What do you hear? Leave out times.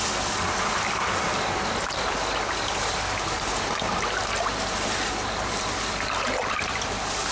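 River water trickling.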